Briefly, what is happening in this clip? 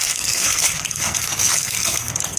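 Thin clear plastic blister tray crinkling and clicking as small plastic toy traffic cones are pried out of it by hand, with many small irregular clicks.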